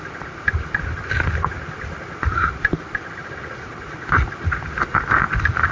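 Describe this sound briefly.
Underwater sound of a creek picked up by a submerged camera.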